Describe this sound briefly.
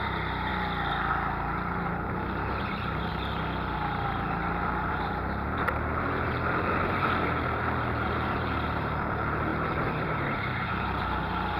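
Go-kart engine running continuously at the driver's seat.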